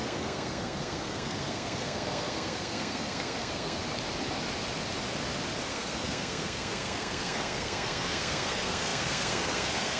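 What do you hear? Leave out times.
Ocean surf breaking and washing up a sandy beach.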